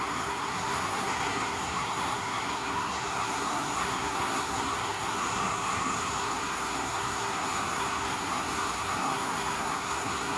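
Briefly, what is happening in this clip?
English Electric Lightning's Rolls-Royce Avon turbojets spooling up: a steady jet rush with a thin whine that slowly rises in pitch as it grows gradually louder.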